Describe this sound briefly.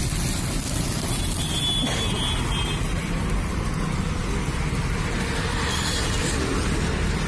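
Steady street traffic noise with a low rumble and a hiss, broken by a few short high tones.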